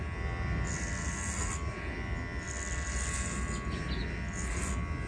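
Electric hair clipper running faintly with a steady hum as it is worked through short hair, with soft hissy swishes now and then.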